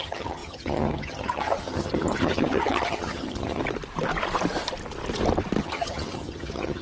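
Double-bladed kayak paddle dipping into and pulling through river water, the blades splashing and dripping as the strokes alternate from side to side.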